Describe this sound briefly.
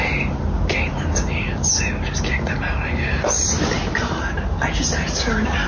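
Hushed whispering from people lying in bed, with short rustles and clicks of bedding and handling over a steady low hum.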